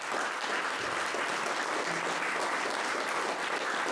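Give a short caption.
Audience applauding.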